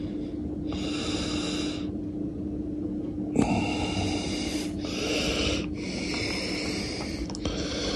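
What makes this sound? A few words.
breathing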